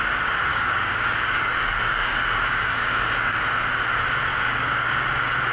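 Steady road noise of a moving vehicle, an even rushing sound with a low steady hum beneath it.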